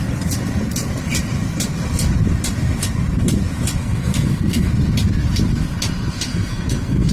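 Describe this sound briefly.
Steam-hauled train of passenger coaches, behind a GWR pannier tank engine, rumbling along the line and fading as it draws away.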